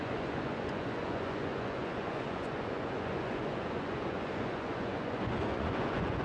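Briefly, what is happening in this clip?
Steady outdoor rushing noise, like wind or distant water.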